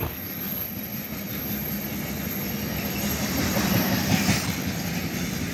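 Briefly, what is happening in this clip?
Container freight train's wagons rolling past at speed, a steady run of wheel and rail noise with no letup.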